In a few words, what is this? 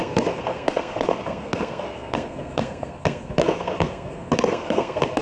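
firework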